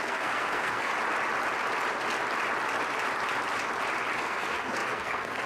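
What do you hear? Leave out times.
Audience applauding, many people clapping together at a steady level.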